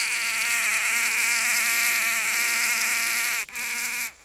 blue mud-dauber wasp
These mud daubers are plentiful around here. This one is building a nest in the garage. I'm sure it'll be packed with spider meals very soon.
Sphecidae, buzzing, wasp, building, Mud-dauber, working, Crabronidae, dirt-dauber, insect, nest